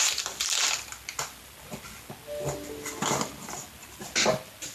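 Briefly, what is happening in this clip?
Light scattered clicks and rustles of rubber bands being stretched and fitted onto a bamboo tray holder.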